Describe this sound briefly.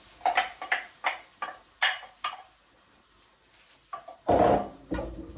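Kitchen utensils knocking and clinking against a frying pan and the egg jug.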